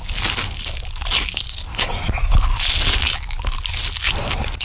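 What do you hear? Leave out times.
Crunching and chewing as a chicken parmesan sandwich on toasted bread and french fries are bitten into and eaten.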